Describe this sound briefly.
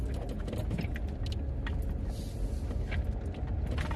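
Minivan driving slowly over a rutted dirt road, heard from inside the cabin.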